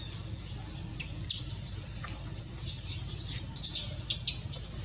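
High-pitched animal calls: a thin call that rises and is held briefly, coming back about every two seconds. Between about one and a half and four seconds in, a quick cluster of sharp chirps and squeaks joins it.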